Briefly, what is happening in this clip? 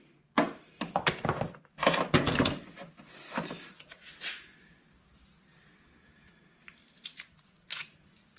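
Hands and pliers working an electrical cable against the tractor's plastic dash panel: scattered clicks and taps, with stretches of rubbing and scraping as the cable is pulled up through the opening.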